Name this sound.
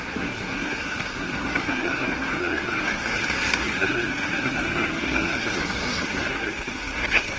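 snow sliding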